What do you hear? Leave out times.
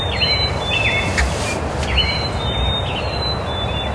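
Small songbird repeating short, high chirps over a steady low outdoor rumble.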